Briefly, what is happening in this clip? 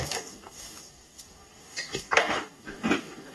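A person chewing a bite of a chocolate, hazelnut and raisin cookie.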